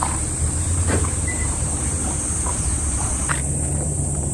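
A steady, high-pitched chorus of insects, with a few light footsteps in flip-flops on pavement about a second apart.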